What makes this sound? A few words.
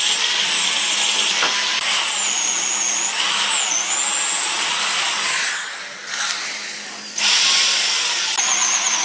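chainsaw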